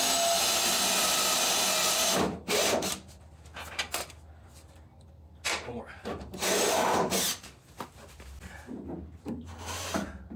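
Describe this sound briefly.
Cordless drill boring holes through the sheet-metal rear sill of a pickup. The motor whines steadily in two long runs, with a few sharp knocks.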